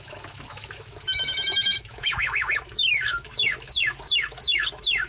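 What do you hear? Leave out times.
Asian pied starlings calling.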